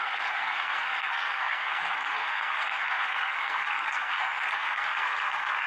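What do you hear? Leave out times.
Audience applauding steadily.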